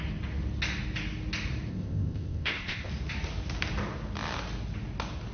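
Chalk writing on a blackboard: short scratchy strokes and taps, about one a second, over a steady low room hum.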